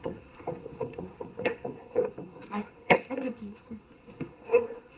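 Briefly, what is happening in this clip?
Plastic water bottle being handled and drunk from, with scattered small clicks and knocks.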